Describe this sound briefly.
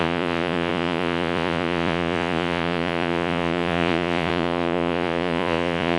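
Ocean surf breaking and wind blowing on a beach: a steady rushing noise.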